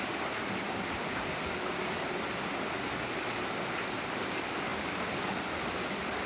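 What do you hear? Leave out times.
Artificial waterfall pouring off rockwork into a pool: a steady, unbroken rush of water.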